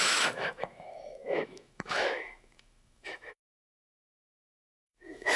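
Green iguana's short breathy huffs of air: a loud one at the start, three fainter ones over the next few seconds, and another loud one near the end.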